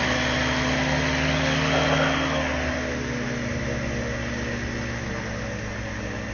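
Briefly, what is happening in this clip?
Ultralight trike's engine and pusher propeller running as the trike taxis on grass.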